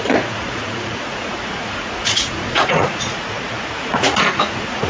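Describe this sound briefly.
Sharp metallic clicks and clinks.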